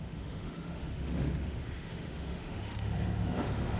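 Low rumble of a motor vehicle engine running close by, growing louder about two and a half seconds in.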